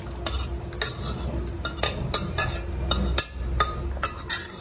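Boiled yellow peas and their cooking water tipped from a steel pot into a kadhai, a metal spoon scraping them out and knocking against the steel cookware in a string of sharp clinks, about a dozen in all.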